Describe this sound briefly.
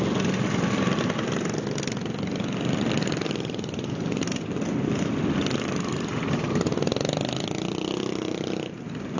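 A stream of mini bikes' small engines running together as they ride past, several overlapping engine notes rising and falling as riders blip the throttle.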